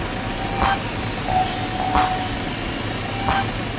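Street sound of a car in deep snow: a car running under a steady background rush, with a few brief knocks spaced a second or more apart.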